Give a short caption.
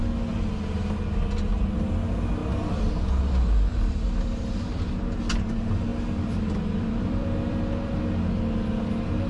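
Excavator's diesel engine running continuously, its pitch rising and falling a little as it works, with a low rumble.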